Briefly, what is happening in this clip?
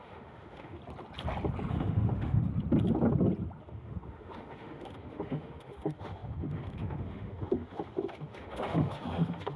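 Water slapping and sloshing against the hull of a small outrigger boat on choppy sea, in irregular surges, with wind buffeting the microphone.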